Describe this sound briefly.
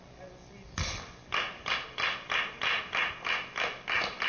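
One sharp clap.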